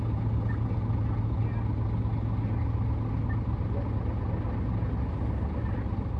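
Diesel engines running steadily: a low, even hum with no sudden knocks or changes.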